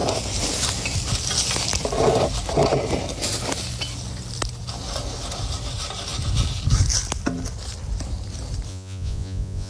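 Gloved hands scraping and crumbling loose soil and dry corn-stalk litter over a buried foothold trap, blending in a dirt-hole set: continuous rustling and scraping with scattered small clicks.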